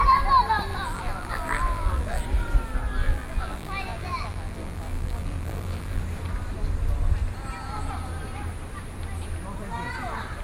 in the Visitor Center, Tourists